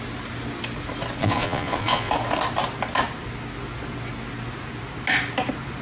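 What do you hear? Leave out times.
Milk poured from a carton over ice cubes in a tall glass, with kitchen handling noises.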